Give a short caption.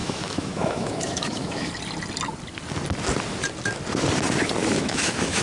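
Vacuum flask and cup being handled: a little dripping liquid among sharp clicks and knocks of the lid and cup.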